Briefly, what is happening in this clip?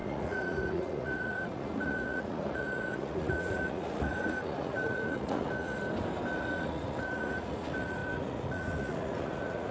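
Reversing beeper of an RC scale model Scania fire truck.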